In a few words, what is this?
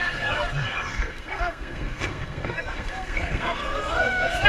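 crowd voices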